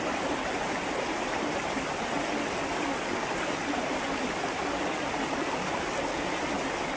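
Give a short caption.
River water flowing steadily, an even rushing and trickling stream.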